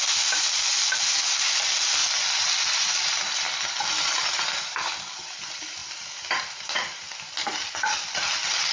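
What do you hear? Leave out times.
Crushed ginger and garlic, with green chillies, sizzling in hot coconut oil in a ceramic-coated frying pan and stirred with a wooden spatula.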